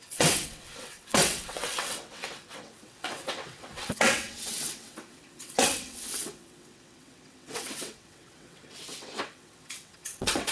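A series of sharp knocks and clacks at irregular intervals, four of them loud, with quieter clatter between and a short ring of room echo after each.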